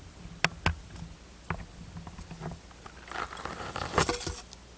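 A few sharp clicks, then a stretch of rustling and crackling about three and a half seconds in: tall dry grass brushing against the phone and underfoot while walking.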